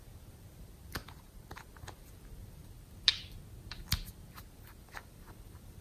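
Small plastic bottles and their snap-on caps handled by fingers, giving scattered soft plastic clicks and taps. Two louder ones come about halfway through: a short scrape and then a sharp click, as a cap is worked off a bottle.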